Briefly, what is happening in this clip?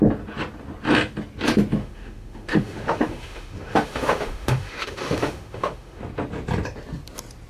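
Flexible metal shower hose being screwed by hand onto the outlet of an RV shower valve and handled against the plastic shower wall.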